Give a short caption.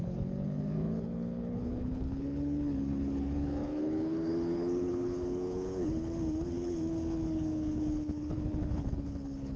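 Onboard sound of an Aprilia Tuono V4's V4 engine at track speed, its note repeatedly rising under acceleration and falling as the rider slows for corners.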